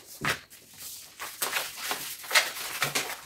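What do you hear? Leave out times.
Large sheets of paper being folded by hand into a paper airplane: rustling and crinkling in repeated bursts with short sharp scrapes as the folds are pressed, separated by brief quiet gaps.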